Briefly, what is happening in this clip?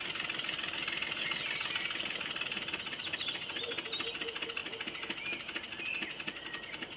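Three-cylinder inline Wig-Wag model engine running on compressed air, its exhaust giving a fast, even chuffing that grows steadily quieter.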